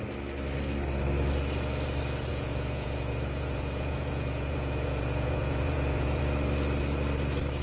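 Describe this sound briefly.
Dyson Ball Multifloor upright vacuum cleaner running steadily, with a constant hum and a high whine. Its low note dips and returns several times as the cleaner head is worked over the carpet, with occasional short crackles as loose rice, candy and rhinestones are sucked up.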